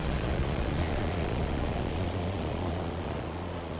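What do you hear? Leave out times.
Sea surf rushing as a steady wash of noise.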